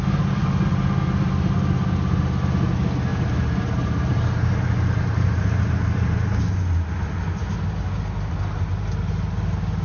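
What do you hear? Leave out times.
Ford 351 Windsor V8 of a 1965 Galaxie 500 running under way, heard from inside the cabin along with road noise.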